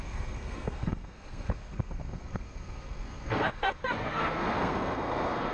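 Wind rushing and buffeting over an action camera's microphone during paraglider flight, loud and uneven. A few short high chirps break through about three and a half seconds in.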